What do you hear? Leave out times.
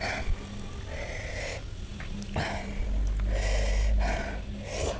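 A person eating very spicy pani puri breathing noisily and sniffing, several short breaths in quick succession.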